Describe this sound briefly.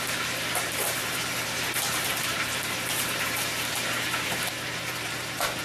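Chicken pieces sizzling as they brown in olive oil and butter in a pan.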